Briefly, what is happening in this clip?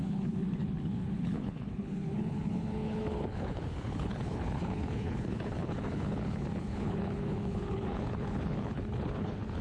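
1999 Yamaha YZF-R6 race bike's 600 cc inline-four running hard at high revs, heard onboard, its note changing pitch a couple of times with throttle and gear changes. Wind buffets the microphone throughout.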